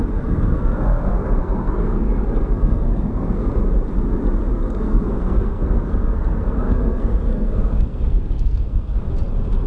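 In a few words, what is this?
jet engine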